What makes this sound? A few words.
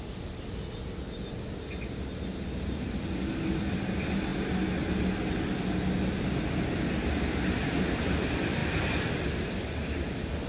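vehicle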